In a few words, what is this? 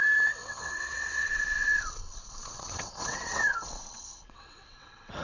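whistle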